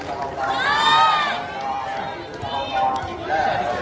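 Voices shouting during a volleyball rally: one long, high-pitched call rising and falling about a second in, and a shorter call near three seconds, over background chatter.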